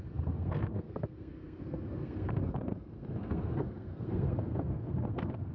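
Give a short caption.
Wind rushing and buffeting against the microphone of a moving vehicle, with the vehicle's road and engine noise underneath.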